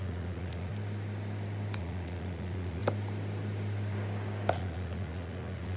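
A MacBook Air being lifted out of its fitted box: a few short soft clicks and taps of the laptop and packaging being handled, the two clearest a little past the middle, over a steady low hum.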